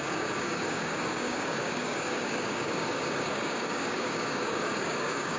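Lift-and-carry tow truck's engine running steadily, driving the crane that lowers a car in wheel slings onto the truck's deck.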